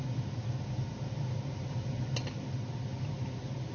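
Steady low mechanical hum, with two brief light clicks: one about two and a half seconds in, one near the end.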